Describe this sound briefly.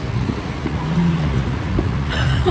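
Road traffic on a wet street.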